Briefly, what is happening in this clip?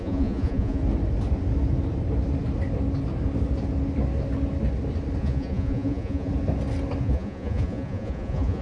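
Steady low rumble and mechanical hum of a railway station.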